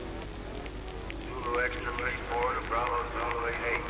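Steady low bass of a techno DJ set in a club, with a voice coming in over it about one and a half seconds in.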